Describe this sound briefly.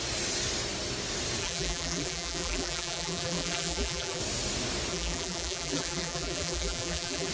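Gravity-feed paint spray gun hissing as the painter lays a coat on a car's body panels: short bursts early on.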